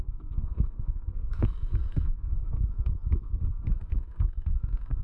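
Airsoft gunfight heard from a player's body-worn camera: dense thumping as the player moves and the gear and rifle knock about, with many sharp cracks of airsoft guns firing and two short hissing bursts.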